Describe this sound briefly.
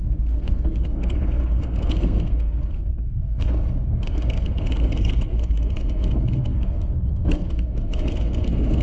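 Mountain bike ridden fast on a dirt trail: wind rushing over the microphone and tyres rolling on dirt.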